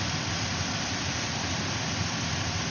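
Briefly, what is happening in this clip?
A vehicle engine running steadily at idle, a continuous low rumble.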